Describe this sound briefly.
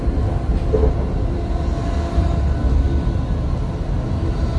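Running noise inside the passenger saloon of a Class 700 electric multiple unit at about 58 mph: a steady low rumble of the wheels on the rails and the carriage body.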